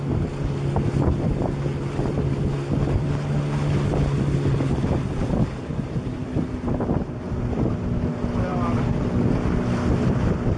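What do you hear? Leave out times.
A small river boat's outboard motor runs at a steady low speed.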